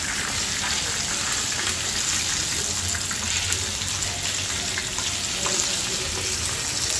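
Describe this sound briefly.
Flour-dredged whole porgies frying in hot oil in a pan, a steady sizzle over a low hum.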